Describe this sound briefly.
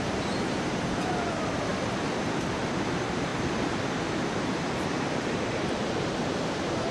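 Whitewater river rushing through the gorge below: a loud, steady, unbroken rush.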